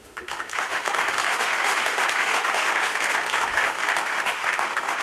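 Audience applauding, starting about half a second in and continuing steadily.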